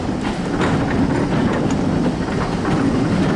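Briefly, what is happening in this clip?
Steam-hauled train of coaches behind a BR Fairburn 2-6-4 tank locomotive running at speed, wheels clattering steadily over the rail joints, heard from a carriage window.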